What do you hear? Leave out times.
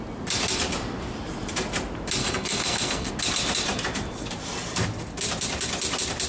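Fast typing on a keyboard.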